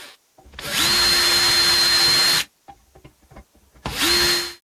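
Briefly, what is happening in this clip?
Cordless drill boring into an aluminium plate in three runs.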